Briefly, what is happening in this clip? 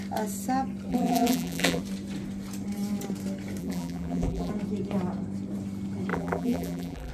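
Indistinct background voices of other people in a small shop over a steady low electrical hum.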